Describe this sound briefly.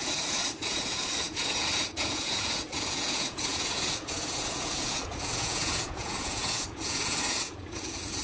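Wood-turning gouge cutting into a spinning blank of burned wood on a wood lathe: a continuous rough shaving noise over the lathe's hum.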